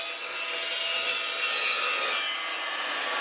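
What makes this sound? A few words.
chop saw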